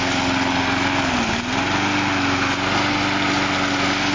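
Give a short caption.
Small lawnmower engine running steadily at high revs on pure ethanol fuel.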